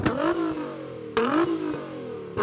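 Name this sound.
car exhaust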